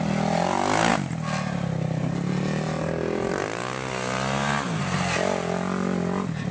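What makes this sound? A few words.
ATV engine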